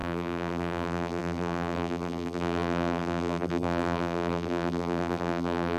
Vauville, France - Waves at Vauville
Waves at Vauville… (Zoom H6)